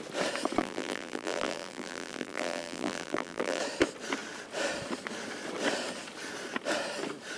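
Mountain bike riding over a dry, stony dirt trail: tyres rolling over loose gravel and rock, with many sharp, irregular knocks and rattles from the bike jolting over bumps.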